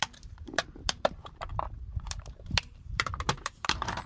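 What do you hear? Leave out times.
Hard plastic toy truck cracking and snapping as a car tyre rolls over it and crushes it. A dense run of sharp cracks and pops comes first and is loudest.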